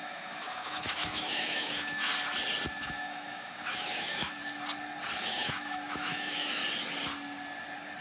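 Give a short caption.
Portable hot-water carpet extractor running with its upholstery hand tool.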